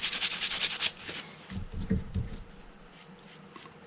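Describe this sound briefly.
A toothbrush scrubbing a small reel part.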